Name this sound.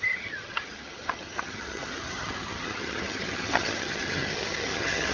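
creek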